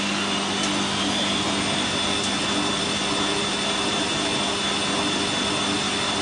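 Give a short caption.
Bosch Maxx 5 washing machine accelerating into a spin.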